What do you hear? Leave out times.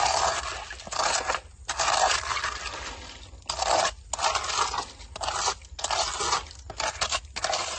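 A hand scraping and raking through wet gravel and pebbles, stones crunching and grinding against each other in irregular strokes.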